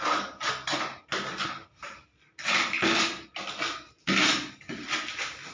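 Steel trowel scraping and spreading cement mortar across the back of a ceramic wall tile, in a series of short, uneven strokes.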